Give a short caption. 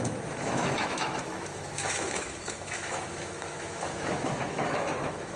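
Liebherr R954C high-reach demolition excavator running steadily while its crusher jaws bite into reinforced concrete, with irregular cracks and crunches of the concrete breaking apart.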